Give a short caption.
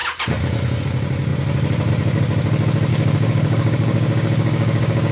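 Honda VFR800F's V4 engine idling steadily through an SC Project Conico silencer with the dB killer fitted.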